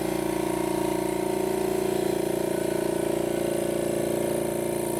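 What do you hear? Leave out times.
Oil-free 'silent' air compressor with twin cylinder heads running steadily, a constant even hum with a fine rapid pulse.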